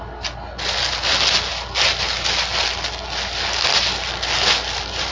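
Plastic packaging crinkling and rustling as a garment is handled and unwrapped, continuous and uneven from about half a second in, after a few light paper taps.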